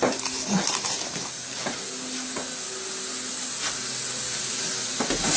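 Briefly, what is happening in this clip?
Knocks and rustles from a handheld camera being carried and moved.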